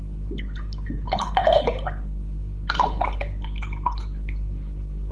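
Canned pineapple juice drink poured into a glass mug in two splashing pours, about two and then two and a half seconds in. A few light knocks follow as the can and mug are handled and set down.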